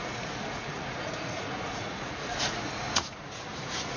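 Steady background noise with one sharp click about three seconds in.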